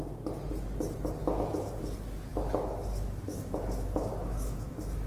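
Marker pen writing on a whiteboard: a run of short, irregular strokes.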